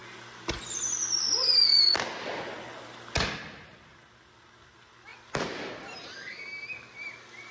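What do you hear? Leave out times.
Aerial fireworks going off.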